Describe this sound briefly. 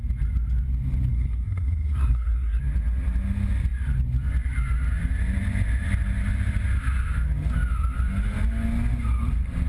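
Nissan 200SX drift car's engine heard from inside the cabin, revving up and falling back again and again as it is driven hard.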